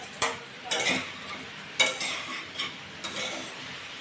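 Metal spatula stirring vegetables in a hot kadai: sharp clacks and scrapes against the pan about once a second, over a low sizzle of frying.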